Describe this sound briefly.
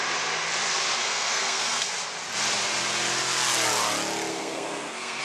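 Race car engine revving hard and accelerating past, its pitch climbing and dropping several times with gear changes.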